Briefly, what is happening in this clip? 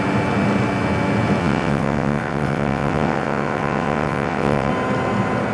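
A car driving at a steady speed, heard from inside the cabin: steady engine and tyre road noise with humming tones that shift in pitch now and then.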